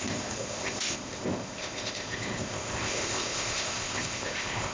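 Puri frying in a karahi of hot oil over a wood fire: a soft, steady hiss with a few sharp crackles, the loudest about a second in.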